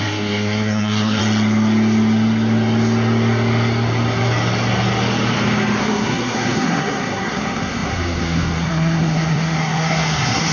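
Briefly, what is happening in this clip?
Ford Cargo heavy truck's diesel engine running steadily as the truck passes on a wet road and pulls away, with tyre hiss from the wet surface.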